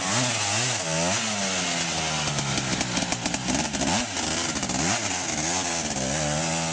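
Honda CR500 single-cylinder two-stroke engine swapped into a 400EX quad, revved up and down again and again under the rider's throttle, then held at a steady high rev near the end.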